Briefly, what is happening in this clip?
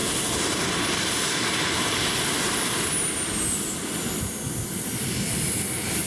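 JetCat P180 model jet turbine running on the ground with a steady high whine.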